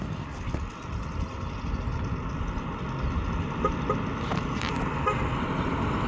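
A steady low mechanical rumble that slowly grows louder, with a few short horn-like toots and a sharp click between about three and a half and five and a half seconds in.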